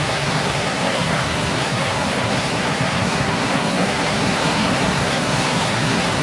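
River water rushing steadily past a jam of broken ice slabs during the spring ice breakup, an even rush with no distinct cracks or crashes.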